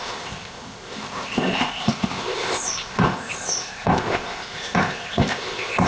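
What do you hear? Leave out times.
Footsteps and sharp knocks on a concrete driveway at irregular intervals.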